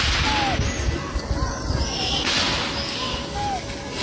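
A young macaque biting and tearing into the rind of a green mango: two sharp crunches about two seconds apart, each trailing off in a short fading hiss.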